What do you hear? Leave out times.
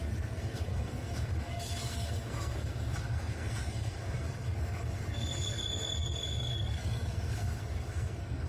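Loaded steel ore hopper cars rolling past on the rails: a steady heavy rumble of wheels and trucks.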